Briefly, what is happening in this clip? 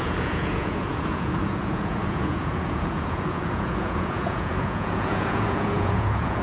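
Boeing 737-800's CFM56-7B turbofan engines passing overhead.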